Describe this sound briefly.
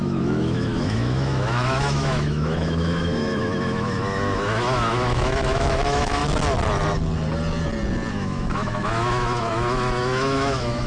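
Two-stroke dirt bike engine revving up and down repeatedly as it is ridden.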